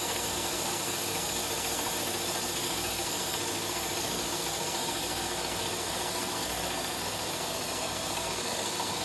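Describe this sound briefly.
Work Sharp Ken Onion Elite electric belt knife sharpener running steadily with a cloth honing belt loaded with green honing compound, as a chef's knife is drawn through its edge guide.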